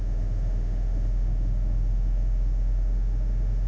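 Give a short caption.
Motorcycle riding at road speed: the engine runs steadily under a heavy, low wind rumble on the bike-mounted microphone.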